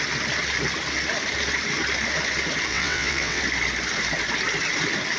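Steady rush of running water from a small stream or channel, with faint distant voices behind it.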